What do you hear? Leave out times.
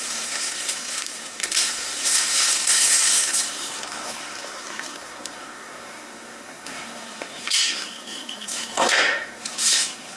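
Cut evergreen and nandina branches rustling and crinkling against paper as they are handled and laid out, with a few sharp clicks and snaps.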